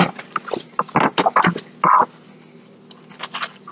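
Light taps and rustles of a sealed plastic fish packet being handled and worked at, in irregular short bursts over the first two seconds, then a few faint ticks near the end.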